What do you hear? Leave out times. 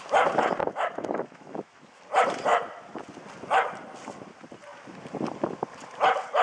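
A small dog barks at a brown bear during a hunting-dog bear test.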